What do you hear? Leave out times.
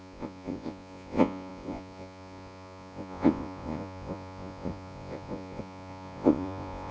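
Screwdriver working the plastic clips of a car's wheel-arch liner: irregular clicks and knocks of metal on plastic, a few with a short metallic ring.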